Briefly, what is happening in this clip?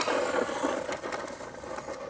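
Brushed 550 electric motor and gearing of an RC monster truck whining up and down in pitch with the throttle, tyres scrabbling and crunching over loose gravel.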